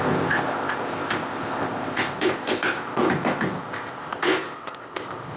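Irregular sharp knocks and clacks of a white channel profile being pressed and knocked into place along the edge of a drywall opening, loudest about three and a half and nearly four and a half seconds in.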